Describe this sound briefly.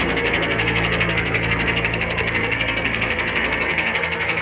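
Electric Roban Airwolf 800-size scale RC helicopter in flight: a fast, even chop of the main rotor blades over a steady motor hum, slowly fading as the model banks away.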